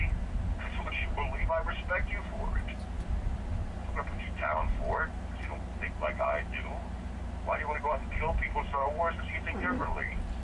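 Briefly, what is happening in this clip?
A voice talking, thin and narrow-sounding as if through a telephone line, over a steady low hum.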